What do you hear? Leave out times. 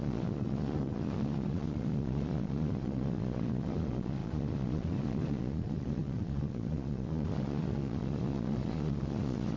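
Ski boat's engine running steadily under way, with wind buffeting the microphone and water rushing past the hull.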